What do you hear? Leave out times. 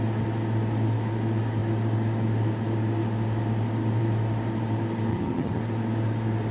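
Aquarium sump filter's pump humming steadily: a constant low electrical hum with a faint hiss of running water and air over it.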